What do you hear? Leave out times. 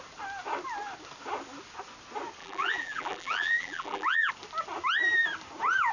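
Newborn golden retriever puppies crying while nursing.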